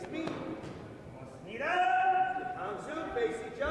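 Martial-arts yells (kihaps) from sparring Tang Soo Do competitors echoing in a gym: one loud, long, high-pitched shout about halfway through and shorter ones near the end. A single sharp smack comes about half a second in.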